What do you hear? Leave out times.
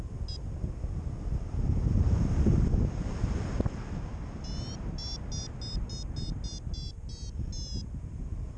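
Airflow rushing over the microphone in paraglider flight.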